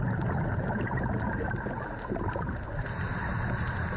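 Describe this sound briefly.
Scuba diving underwater.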